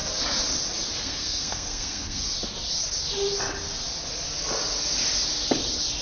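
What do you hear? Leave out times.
Eraser rubbing across a chalkboard, wiping it clean: a steady rubbing with a few light knocks.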